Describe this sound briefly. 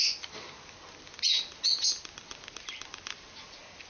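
Peach-faced lovebird chick giving short, high-pitched begging calls in a handful of separate bursts while being spoon-fed.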